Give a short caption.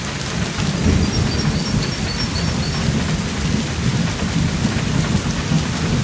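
Thunder rolling and rumbling.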